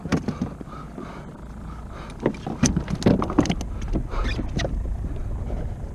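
Handling gear on a plastic fishing kayak: scattered knocks, clicks and scrapes against the hull and deck, busiest in the middle, over a steady low rumble.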